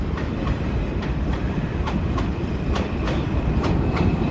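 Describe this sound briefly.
New York City subway L train passing through the station, its wheels clicking rapidly over the rail joints.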